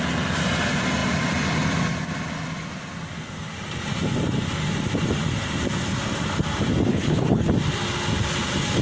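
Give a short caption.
Maxxi Bimo Xtreme 2.0 L combine harvester running steadily while it cuts and threshes rice: its engine and threshing drum hum evenly.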